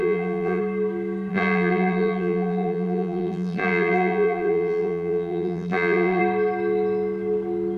Stubenrauchstraße, Eichwalde, Deutschland - Evangelische Kirche
Evangelische Kirche, Zoom H4n, Geläut Sonntagsgottesdienst